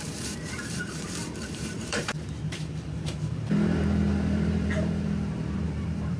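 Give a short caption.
Fried rice sizzling in a nonstick wok as a wooden spatula stirs and scrapes it, with scattered light knocks.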